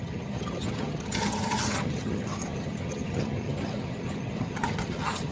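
Potato chips being crunched and eaten, with a louder crinkling burst about a second in and a few small crunches near the end.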